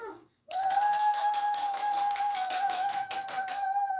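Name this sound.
girl singing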